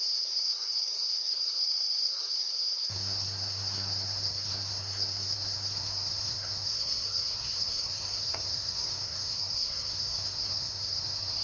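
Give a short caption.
Steady high-pitched chorus of insects in the woods.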